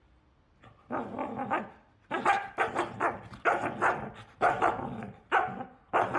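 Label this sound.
dog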